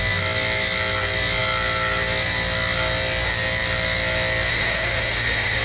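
Two-speed electric dog grooming clipper running with a steady hum, clipping the hair on a poodle's face against the grain.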